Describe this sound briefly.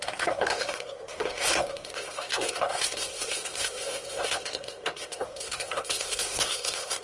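Cardboard shipping box being cut open with scissors and unpacked by hand: packing tape tearing, cardboard flaps and boxes knocking, and plastic bubble wrap crinkling, in a stream of irregular clicks and rustles.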